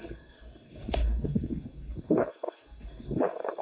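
Wind buffeting the microphone in intermittent low gusts, with faint rustling and a single sharp click about a second in.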